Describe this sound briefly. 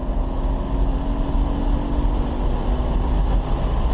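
Car engine pulling hard on a race track, heard from inside the cabin over road and wind noise.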